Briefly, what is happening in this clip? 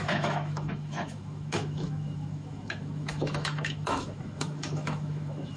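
Irregular light clicks and taps of plastic reagent tubing and fittings being handled, over a steady low hum.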